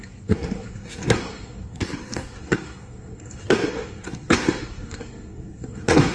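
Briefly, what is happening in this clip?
Hard plastic VHS clamshell cases and cassettes being handled: irregular clicks, taps and clacks, with a few louder knocks.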